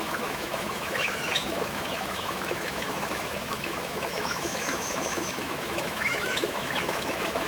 中路坑溪, 桃米里 Puli Township - Bird and Stream
Bird sounds, Stream
Zoom H2n MS+XY